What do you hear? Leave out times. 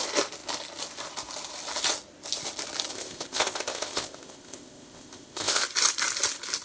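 Packaging crinkling and tearing by hand in irregular bouts, separated by quieter pauses, as a model bus is unwrapped.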